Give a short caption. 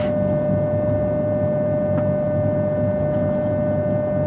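Steady hum and rumble inside a TGV high-speed train carriage running at speed, with a steady whine from the train's equipment.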